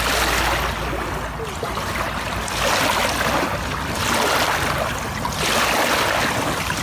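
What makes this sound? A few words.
waves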